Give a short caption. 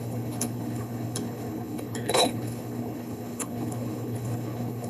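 Parsley leaves being plucked off their stalks by hand.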